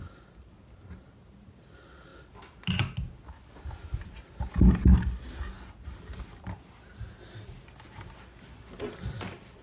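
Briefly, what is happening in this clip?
Handling noise from a loudspeaker and a plastic power-adapter box being moved about on a work table.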